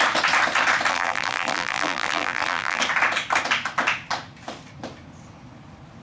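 Small crowd of guests applauding: dense clapping that thins out to a few last claps and stops about four and a half seconds in.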